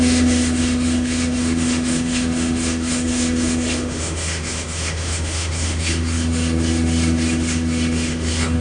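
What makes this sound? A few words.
sandpaper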